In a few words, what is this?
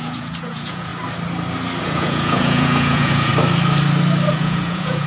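engine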